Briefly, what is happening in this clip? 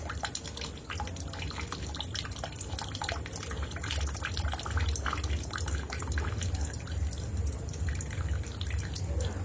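Consul CWE13AB top-load washing machine filling.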